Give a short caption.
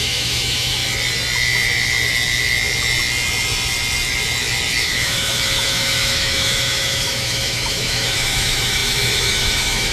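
Corded electric dog-grooming clippers running with a steady buzzing hum as they clip the coat on a small dog's hind leg and foot.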